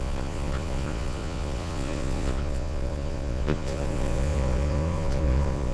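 JCB 3DX backhoe loader's diesel engine running steadily while the backhoe digs. There is a single sharp knock a little past the middle, then the engine note gets a little louder and a steady whine comes in.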